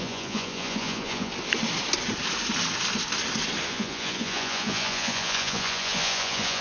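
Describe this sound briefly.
Heavy wind-driven rain lashing a car, with gusting storm wind surging in uneven waves, heard from inside the cabin.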